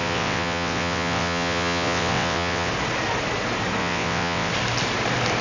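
Pickup truck engines running at low speed, tyres rolling slowly over a wet, muddy street, under a steady hiss.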